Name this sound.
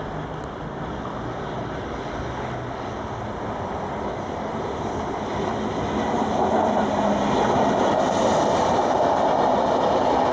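train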